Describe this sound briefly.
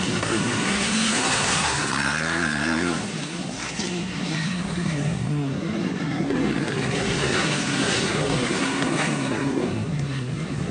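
Motocross bikes racing on a dirt track, their engines revving up and dropping again and again as the riders accelerate and shift gears.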